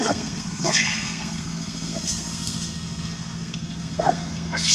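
Macaques screaming as they fight: several sharp, high-pitched screams, the loudest near the end, with a couple of short, lower calls between them. A steady low hum runs underneath.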